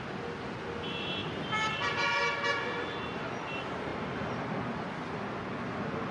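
WAP-7 electric locomotive's horn: a short high toot about a second in, then a fuller, chord-like blast of about a second. Both sound over a steady rushing noise.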